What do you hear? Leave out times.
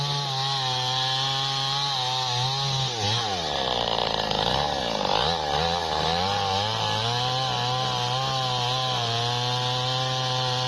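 Two-stroke chainsaw running at high revs, sawing into the trunk of a large tree.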